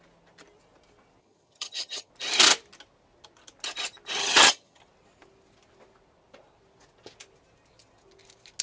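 Socket ratchet rasping in two short bursts, about one and a half and four and a half seconds in, then scattered light clicks of metal hand tools being handled.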